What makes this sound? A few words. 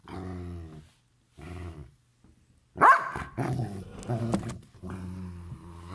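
dog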